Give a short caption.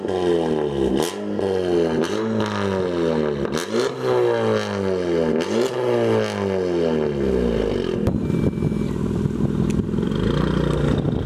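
10th-gen Honda Civic hatchback Sport's 1.5-litre turbocharged four-cylinder, breathing through a Borla S-Type exhaust and Megan Racing downpipe, being free-revved while parked.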